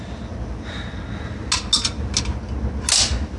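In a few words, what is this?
film sound effects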